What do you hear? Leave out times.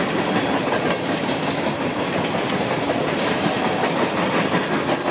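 Coal train's gondola cars rolling past steadily, steel wheels clacking over the rail joints under a continuous rumble.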